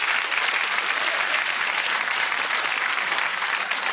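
Studio audience applauding after a joke's punchline: dense, steady clapping that eases slightly near the end.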